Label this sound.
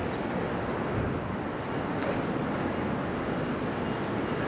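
traffic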